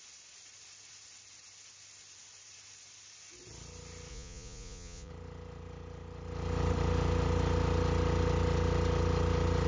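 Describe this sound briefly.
Compressed air hissing steadily out of the hose of a Campbell Hausfeld 20-gallon, 2 HP air compressor as the tank is bled down.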